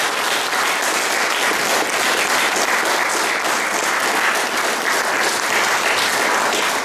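Audience applauding steadily, the clapping starting to die away at the very end.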